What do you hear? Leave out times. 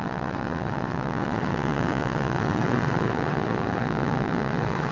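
Suzuki Smash 115's single-cylinder four-stroke engine running as the motorcycle rides along, mixed with road and traffic noise. It is steady.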